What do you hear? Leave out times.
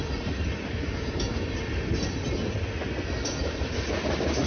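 Freight train rolling past, its cars clattering over the rails with a steady low rumble.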